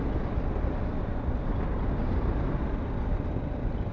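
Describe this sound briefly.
Motorcycle riding along at speed, its engine running under heavy wind noise on the microphone.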